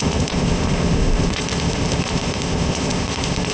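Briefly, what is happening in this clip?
Wood fire burning: frequent sharp crackles and pops over a steady low rumble.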